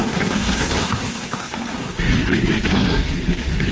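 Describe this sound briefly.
A mountain bike descending a rough trail: tyres rolling over stones and dirt, with frequent clicks and rattles from the bike.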